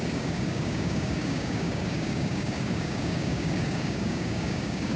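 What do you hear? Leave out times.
Waterfall rushing in a steady roar of falling water.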